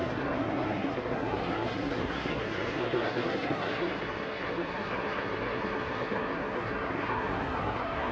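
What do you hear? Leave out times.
Airbus A380-861 airliner on low final approach, its four Engine Alliance GP7200 turbofans running as it passes overhead.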